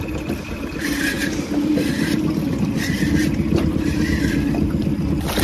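Spinning reel being cranked in quick repeated turns, a whirr about twice a second, while a hooked fish is fought on a bent rod, over wind and water around a small aluminium boat.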